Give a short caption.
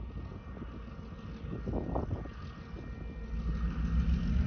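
TasRail DQ-class diesel locomotive 2008 leading a coal train, its engine running and growing louder as it approaches.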